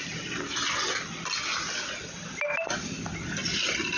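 Steel mason's trowel scraping mortar against concrete hollow blocks, with a short ringing metallic clink about two and a half seconds in, the loudest sound.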